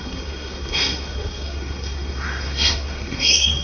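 Laughing kookaburra giving a few short, soft squawking calls, the longest near the end, as it waits to be hand-fed.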